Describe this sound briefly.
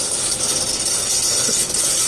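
Clear polyolefin shrink film being handled and heat-sealed around a pig ear on a shrink-film sealer.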